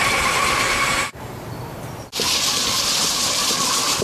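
Small electric four-wheel-drive robot platform driving, its drive motors whining steadily over rolling and outdoor noise. The sound changes abruptly twice as clips cut, with a quieter stretch in the middle.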